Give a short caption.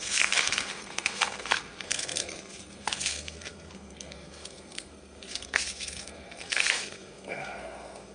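A spatula scraping a slice of pie out of an aluminium foil pie pan onto a plate, the thin foil crinkling as the pan is tipped and held.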